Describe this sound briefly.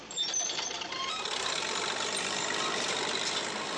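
Heavy construction machinery engine running steadily.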